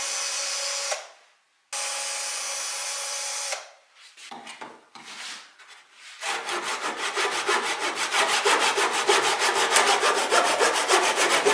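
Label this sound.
hand saw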